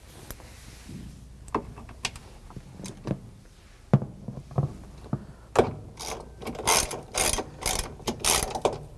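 Hand ratchet with a 3/8-inch socket and extension clicking as it drives in the bottom bolt of a washer's plastic motor and pulley cover. A few scattered light clicks come first, then a run of quick ratcheting strokes, about two a second, from about halfway through.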